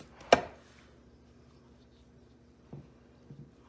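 Silicone spatula patting thick fudge down in a glass baking pan: one sharp knock about half a second in, then a few soft taps near the end.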